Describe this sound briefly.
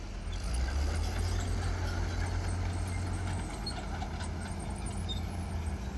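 Diesel engine of a Komatsu D41E crawler bulldozer working as it pushes soil.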